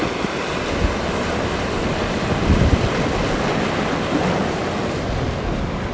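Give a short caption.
Ocean surf breaking and rushing, with gusty wind buffeting the microphone in uneven low surges.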